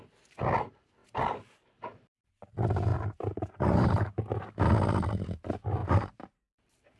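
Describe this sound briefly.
Horror-style werewolf voice.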